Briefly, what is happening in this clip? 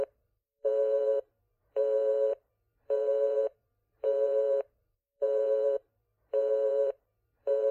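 Telephone busy signal.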